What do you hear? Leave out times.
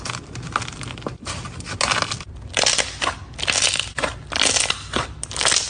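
Slime being pressed, poked and squeezed by hand and with a small metal tool, giving rapid runs of crackling pops and crunches as trapped air bubbles and foam beads burst.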